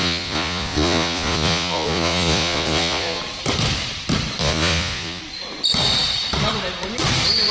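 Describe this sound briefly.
Several basketballs bouncing irregularly on a hardwood gym floor, mixed with children's voices.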